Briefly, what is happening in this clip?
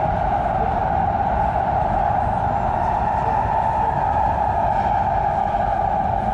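AnsaldoBreda driverless metro train running through a tunnel, heard from inside the car.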